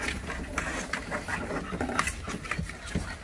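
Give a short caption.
Shar-pei puppies scrabbling about inside a cardboard box: claws scratching and paws tapping on the cardboard in a busy run of small clicks and knocks.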